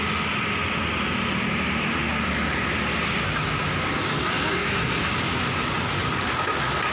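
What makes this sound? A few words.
diesel engine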